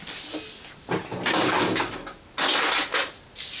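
Handling noise on a workbench as an RC truck and small parts are shifted and picked up. There are two bursts of rattling and scraping: the first about a second in, lasting about a second, and a shorter one near the three-second mark.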